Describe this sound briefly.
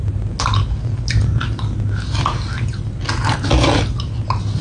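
Close-up chewing of a mouthful of wet red clay paste, with a few short sharp mouth clicks.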